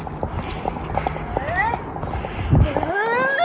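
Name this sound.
child voice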